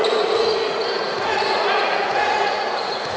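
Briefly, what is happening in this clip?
Basketball dribbled on a hardwood court, with short squeaks of shoes and the voices of players and spectators, all echoing in a large sports hall.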